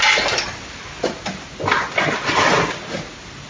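Rustling of soft bikepacking gear bags being handled and a water bladder set down on a table, in a few short bursts: the loudest just after the start, another about one and a half seconds in, and a short tap near the end.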